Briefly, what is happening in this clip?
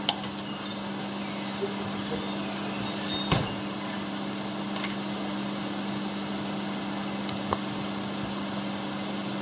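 A steady low machine hum in a workshop.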